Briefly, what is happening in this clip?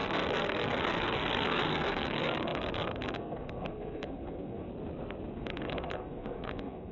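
Wind buffeting a GoPro's microphone as a mountain bike picks up speed down a dirt trail.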